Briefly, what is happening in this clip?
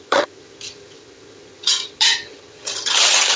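Packaging being crinkled and rustled by hand while unwrapping.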